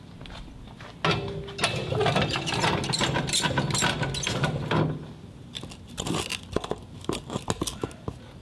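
RV scissor stabilizer jack being wound down, its screw and arms clicking and scraping as it lowers and the attached brace tube slides out. It is louder and busier for a few seconds about a second in, then goes on as lighter clicking.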